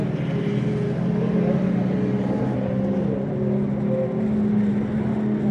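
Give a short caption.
Engines of vintage autocross race trucks running hard on a dirt track, one truck passing close by. A steady engine note that shifts slightly in pitch.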